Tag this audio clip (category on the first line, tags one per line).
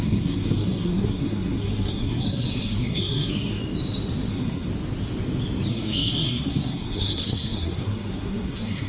Soundscapes > Nature
data-to-sound
Dendrophone
modified-soundscape
raspberry-pi
soundscape